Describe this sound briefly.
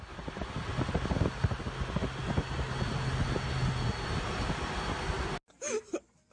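Steady road and wind noise of highway traffic heard from a moving car, with a low engine hum.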